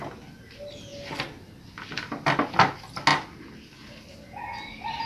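A few sharp knocks and clatters of an enamel plate being handled with hierba santa leaves, the loudest in the middle; short pitched animal calls are heard near the start and near the end.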